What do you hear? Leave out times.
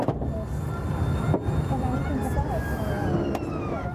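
The BraunAbility MXV's power conversion runs through its closing cycle, a steady mechanical running sound with a faint, slowly falling whine. Faint voices are heard behind it.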